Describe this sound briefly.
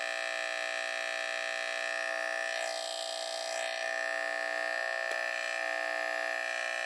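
Emhart Kwikset 357 smoke detector (a rebranded Pyrotector Smoke Sentinel) sounding its Faraday mechanical vibratory horn on test: a loud, steady, unbroken buzz. Driven straight off unrectified 120-volt AC, it gives the typical 60-hertz AC smoke detector buzz.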